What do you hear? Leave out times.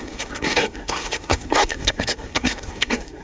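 Drywall taping knife clicking and scraping against a metal mud pan and the wall as joint compound is loaded and spread: a scatter of sharp irregular clicks with a few short scrapes.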